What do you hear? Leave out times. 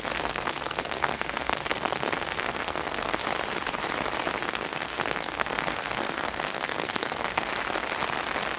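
Rain falling steadily: a loud, even hiss of drops with no break.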